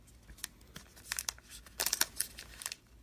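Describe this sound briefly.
Wrapper of a trading-card pack crinkling and tearing as it is pulled open by hand.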